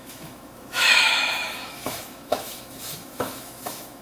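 Wooden spatula stirring sticky rice mash in a plastic bowl, giving a few sharp knocks against the bowl in the second half. About a second in there is a short rushing hiss that fades away.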